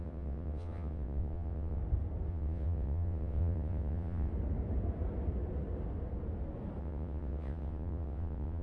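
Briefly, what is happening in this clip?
Steady low rumble of a yacht's cabin air conditioning running, with a few faint clicks.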